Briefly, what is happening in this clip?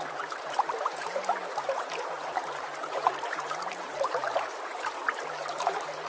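Running water trickling steadily, like a small stream, with many tiny splashing clicks. A faint low tone wavers up and down in pitch underneath.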